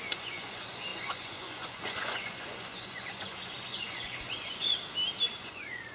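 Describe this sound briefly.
Small birds chirping and trilling, faint.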